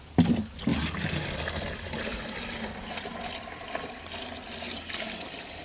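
Water poured out of a bucket onto a freshly sown vegetable bed: a steady splashing pour, after a couple of knocks near the start.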